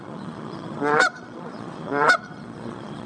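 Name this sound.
goose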